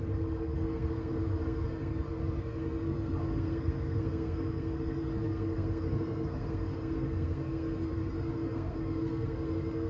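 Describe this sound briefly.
Steady cabin drone inside an Airbus A220 on the ground after landing: a low rumble with two constant humming tones above it.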